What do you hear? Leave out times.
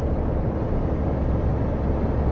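Steady low drone inside a lorry cab at motorway speed: the truck's engine and tyre noise.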